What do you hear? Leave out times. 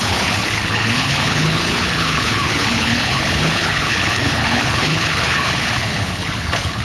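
Off-road vehicle engines revving while stuck in deep mud, the pitch rising and falling as the throttle is worked.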